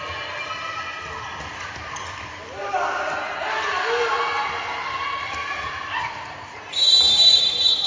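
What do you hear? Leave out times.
Indoor handball court sound: a handball bouncing on the floor as players dribble and pass, with players calling out.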